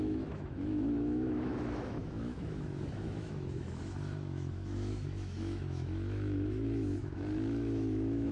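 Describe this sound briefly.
A stock Honda CRF110F's small air-cooled four-stroke single-cylinder engine revved hard and eased off again and again as the bike is ridden hard over a dirt track, its pitch climbing and dropping over and over, with occasional knocks from the chassis.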